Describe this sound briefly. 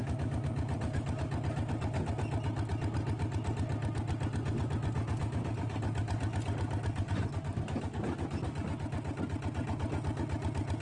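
Single-cylinder diesel engine of a two-wheel walking tractor running steadily with an even, rapid chug while the tractor drives along.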